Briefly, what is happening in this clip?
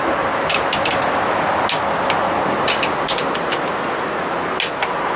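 Click-type torque wrench set to 65 Nm, clicking as gearbox bolts are tightened: irregular sharp metallic clicks from the ratchet, with a few much louder single clicks among them.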